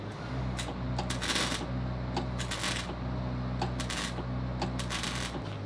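Arc welding on the steel oxygen rack: four short crackling tack welds, each lasting under half a second. A welding machine hums steadily under load and stops near the end.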